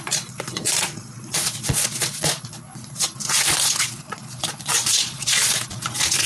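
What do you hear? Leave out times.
Kitchen knife clicking and tapping against a plastic cutting board as small tomatoes are sliced: a long run of irregular, sharp clicks, some in quick clusters.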